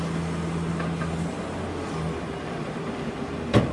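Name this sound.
skid steer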